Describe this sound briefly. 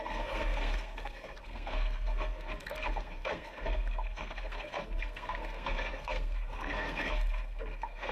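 Choppy lake water splashing and sloshing against a vintage hydroplane's wooden hull and washing over its deck, with a steady low rumble underneath.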